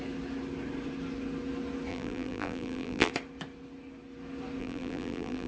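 Steady electrical hum of a kitchen appliance, with two sharp clicks about three seconds in.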